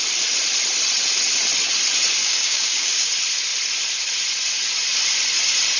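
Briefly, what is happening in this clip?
Compressed air hissing out of a low-noise oil-less air compressor's tank as it is bled empty before repair.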